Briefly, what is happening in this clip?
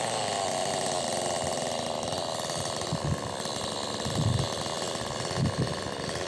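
Husqvarna 390 XP two-stroke chainsaw revving with a wavering pitch.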